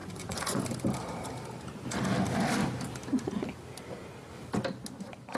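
Handling noise from computer hardware being fitted: scattered clicks and knocks with some rustling, the loudest a sharp knock about three seconds in.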